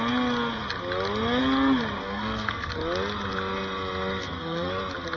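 Snowmobile engine under load in deep powder, its pitch swinging up and down about once a second as the throttle is worked.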